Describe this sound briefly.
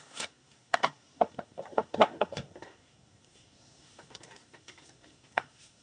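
Tabletop craft-handling noises.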